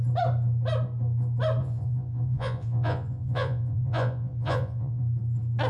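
A man's voice making short, sharp animal-like barking calls, about nine of them at uneven intervals, over a steady low hum.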